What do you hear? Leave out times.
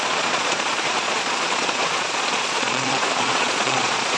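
Heavy rain falling steadily on tea bushes and open ground: a dense, even hiss.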